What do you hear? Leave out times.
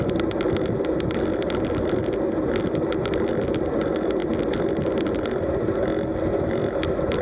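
Steady rush of wind and tyre noise on a road bike's camera microphone at around 35 km/h, with scattered small clicks and knocks.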